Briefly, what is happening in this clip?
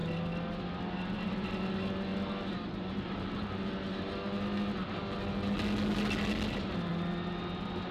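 Peugeot 205 rally car's engine heard from inside the cabin, driven hard along a stage, its note held high and stepping up and down as the driver changes gear and lifts for corners.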